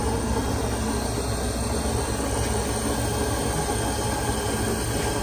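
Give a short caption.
A steady machine hum with a hiss, even and unbroken, with no distinct clicks or knocks.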